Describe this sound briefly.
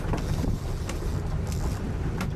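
Sport-fishing boat's engine running with a steady low rumble, wind buffeting the microphone, and scattered sharp knocks and clicks on board.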